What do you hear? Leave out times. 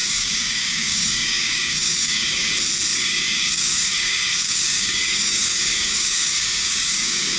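Steady high-pitched chorus of cicadas in summer forest.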